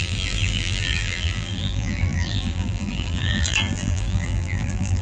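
Small birds chirping repeatedly in short calls over a steady low rumble, with one sharp click about three and a half seconds in.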